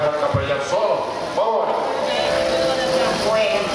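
Speech amplified through a handheld microphone and loudspeakers in a hall.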